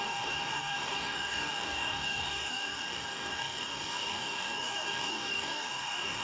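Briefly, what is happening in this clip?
Steady, high-pitched turbine whine from a large military jet transport aircraft on the ground.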